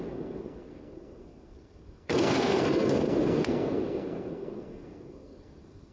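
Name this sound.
rifle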